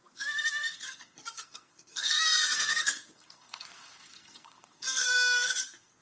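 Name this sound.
goat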